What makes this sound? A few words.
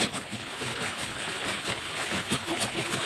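hand saw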